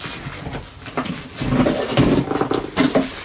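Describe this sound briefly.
Cardboard packaging being handled: the box flaps open and the plastic-wrapped cutter slides out, giving a run of irregular scrapes, rustles and light knocks.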